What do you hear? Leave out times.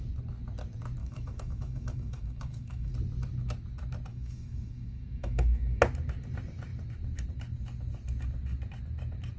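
Irregular small clicks, taps and light scrapes of fingers and a small Torx screwdriver fitting the plastic cooling fan and its screws back into a Mac Mini's aluminium case.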